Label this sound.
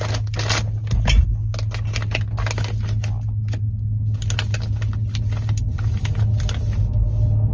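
plastic packaging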